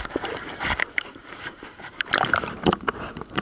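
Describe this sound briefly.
Water and handling noise on a camera in a waterproof housing, moving underwater and lifted through the sea surface.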